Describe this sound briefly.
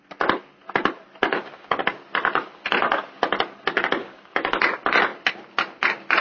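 Heavy gunfire.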